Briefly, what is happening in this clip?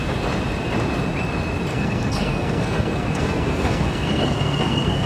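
New York City Subway trains moving over curved yard tracks: a steady low rumble with a high-pitched steel wheel squeal from the curves.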